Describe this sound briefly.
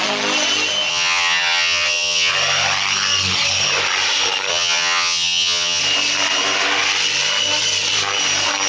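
Electric radio-controlled helicopter, a JR Vibe E-8 with a Scorpion 4035 brushless motor, flying aerobatics. Its rotor blades chop and swoosh over a steady motor and gear whine, with the swooshing sweeping up and down as it banks and turns.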